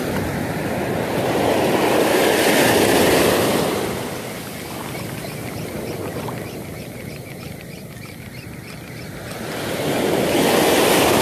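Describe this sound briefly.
Surf washing up on a sandy beach.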